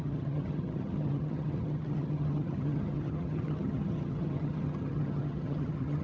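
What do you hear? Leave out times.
Airliner cabin noise in flight: an even, steady low rumble of engines and airflow, used as white noise.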